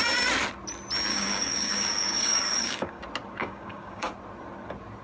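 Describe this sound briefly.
DeWalt cordless drill with a socket backing out a 7 mm screw from a car's fender liner: the motor whines in short bursts.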